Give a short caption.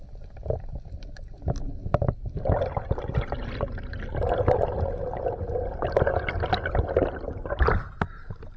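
Water gurgling and sloshing around a swimming spearfisher's camera, underwater and at the surface.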